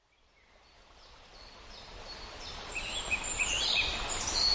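Outdoor nature ambience fading in from silence, with birds chirping: a run of short chirps and a few thin high whistles in the last two seconds.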